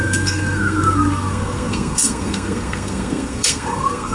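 An emergency-vehicle siren wailing: a slow rising and falling tone that dips and starts climbing again near the end. A few sharp mouth clicks from biting and chewing barbecue ribs stand out over it, the loudest about three and a half seconds in.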